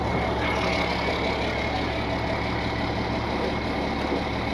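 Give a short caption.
Tow truck engine running steadily at idle while its winch pulls a car up out of a ditch, with a few sharp clicks along the way.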